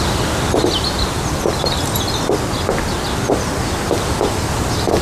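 Unhurried footsteps of shoes on stone paving, a short knock every half-second or so, with birds chirping faintly in the background.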